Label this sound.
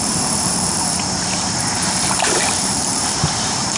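insects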